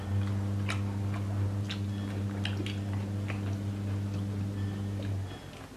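A steady, low electrical hum at one unchanging pitch, which cuts off suddenly about five seconds in. Faint, irregular small clicks run underneath.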